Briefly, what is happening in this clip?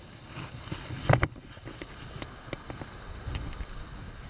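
Strong wind buffeting the microphone: a steady, uneven low rumble.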